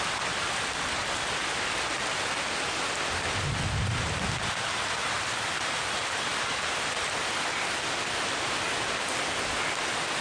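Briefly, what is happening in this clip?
Heavy tropical rain pouring steadily, with rolls of thunder.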